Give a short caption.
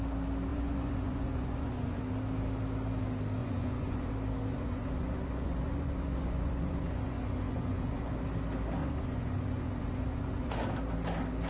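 Hydraulic excavator's diesel engine running steadily, with a few sharp clanks.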